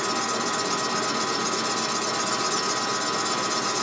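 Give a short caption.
Small benchtop metal lathe running steadily as it turns an aftermarket Stihl MS 660 chainsaw cylinder held in the chuck, with a steady high whine from the machine over a continuous mechanical rattle.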